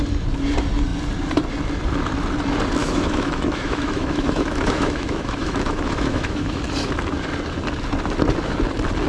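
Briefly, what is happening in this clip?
Mountain bike descending a dirt road and rocky singletrack: wind rushing over the bike-mounted camera's microphone, tyres crunching on gravel and the bike rattling over rocks.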